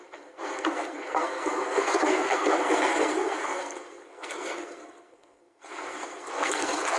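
Water splashing and churning from a swimmer's freestyle arm strokes and kicks in a swimming pool, in uneven surges. It cuts out briefly about five and a half seconds in, then picks up again.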